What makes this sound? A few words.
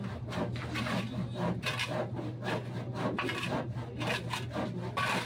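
scraping tool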